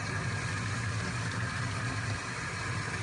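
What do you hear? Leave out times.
Sink faucet running steadily, its stream splashing onto a puppy held under the tap for a bath.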